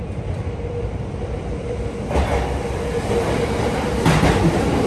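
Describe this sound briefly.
Electric commuter train running past a station platform.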